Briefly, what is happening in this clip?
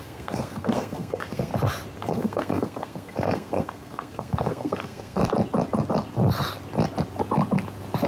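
A pug licking and mouthing a person's fingers.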